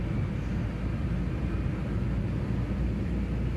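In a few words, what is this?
car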